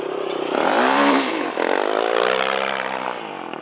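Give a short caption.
Honda TRX700XX sport quad's single-cylinder four-stroke engine revving in short throttle blips.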